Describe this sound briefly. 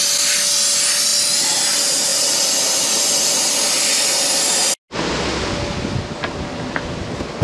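Air-powered undercoating spray wand, fed straight from an air compressor, hissing steadily while spraying Fluid Film under a truck.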